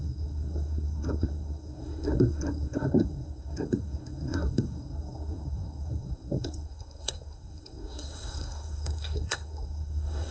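Scattered light knocks and clicks from handling fishing tackle in a plastic kayak, with two sharp clicks in the second half and a couple of brief hisses, over a steady low wind rumble.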